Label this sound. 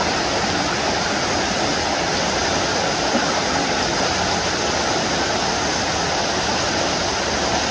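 stream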